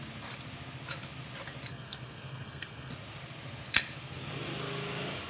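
Light metallic ticks and clinks of tools and scooter CVT parts being handled, with one sharp, loud metal clink about two-thirds of the way in, over a steady low hum.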